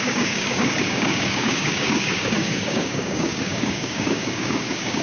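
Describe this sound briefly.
High-speed carton folder-gluer running: a steady, dense mechanical clatter of belts, rollers and cardboard blanks feeding through, with a hiss over it.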